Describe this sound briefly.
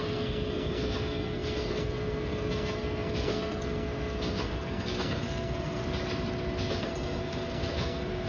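Small wet-wipe packing machine running.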